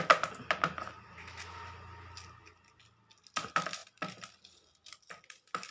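Small knife cutting lengthwise through crisp fresh green chillies, with sharp snapping clicks as the blade splits them and cut pieces drop into a glass bowl; a handful of separate clicks and taps.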